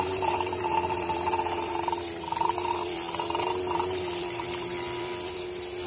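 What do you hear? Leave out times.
Homemade mini water pump driven by a 12-volt DC motor, running steadily: a high, even motor whine over the splashing of the water jet shooting from its outlet pipe.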